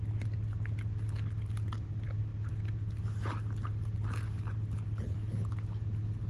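Pit bull chewing raw chicken with bone, a scatter of short sharp crunches and clicks, over a steady low hum.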